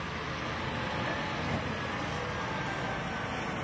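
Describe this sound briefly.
A truck-mounted crane's engine runs steadily as it lifts a statue, mixed with outdoor street noise.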